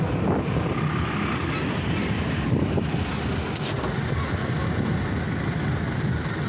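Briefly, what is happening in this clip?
Roadside traffic noise.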